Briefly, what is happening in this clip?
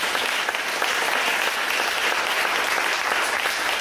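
An audience applauding, a steady, dense clapping of many hands.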